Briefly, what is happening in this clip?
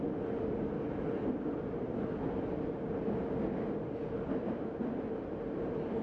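Moscow Metro 81-717.5 subway car running at speed, heard from inside the car: a steady loud rumble and rush with a steady hum.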